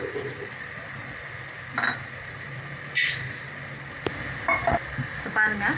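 Mushroom masala sizzling in a metal pot while it is stirred, the spoon clinking and scraping against the pot, with the sharpest scrape a little over two and a half seconds in.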